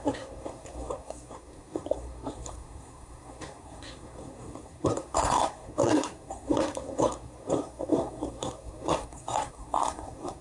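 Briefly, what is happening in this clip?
Close-up crunching and chewing of baked edible clay pieces dusted with clay powder.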